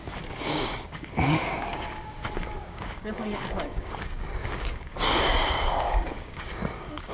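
A hiker's breathing and footsteps on a dirt and rock trail, with a longer, louder breath about five seconds in and a sharp knock of a step near two seconds.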